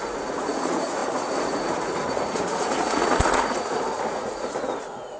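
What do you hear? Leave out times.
Upright vacuum cleaner running with a steady high whine, pushed back and forth over a rug.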